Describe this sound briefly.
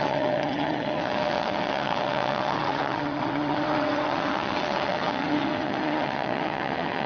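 Bobcat S185 skid-steer loader's turbo diesel engine running as the machine drives and skid-turns, with a steady whine over the engine note.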